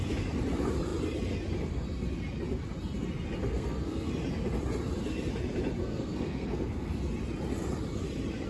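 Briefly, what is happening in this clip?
Double-stack container cars of an intermodal freight train rolling past close by: a steady rumble of steel wheels on rail.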